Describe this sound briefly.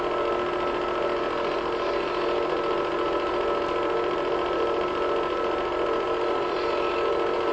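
Film projector running: a steady whir of motor and fan with several constant hum tones, unchanging throughout.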